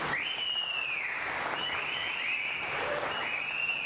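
Audience applauding, with long high-pitched cheers gliding up and down over the clapping: two drawn-out ones and a few short ones.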